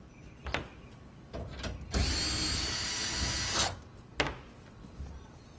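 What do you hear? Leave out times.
Cordless drill-driver backing out the four screws that hold the top brackets of an IBC tote's steel cage.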